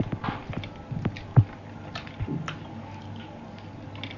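Eating sounds: chewing and wet mouth smacks, with fingers mixing rice and curry on steel plates. A quick run of small clicks and smacks comes in the first two seconds, with one sharper click about one and a half seconds in, then softer scattered ones.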